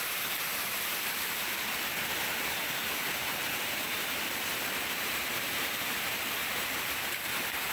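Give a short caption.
A small rocky stream, its water rushing and splashing steadily and loudly close by.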